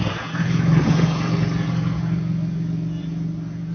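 Engine of a passing motor vehicle: a steady low hum with a rushing sound that swells to its loudest about half a second in, then eases off.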